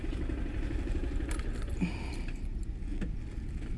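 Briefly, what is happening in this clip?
Single-cylinder engine of a Honda CG Fan 160 motorcycle idling with a steady pulsing low note.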